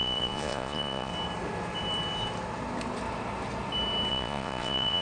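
Smoke alarm sounding its three-beep evacuation pattern: three high, steady beeps about a second apart, a pause, then two more, set off by smoke from the room fire. A steady low hum runs underneath.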